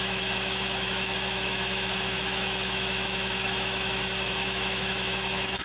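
Steady hum and hiss of a running electric machine. Near the end comes a light tap as a metal-tipped pick tool is set down on the steel bench.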